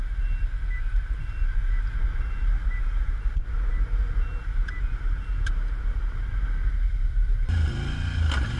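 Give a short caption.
Steady low road rumble inside a moving car.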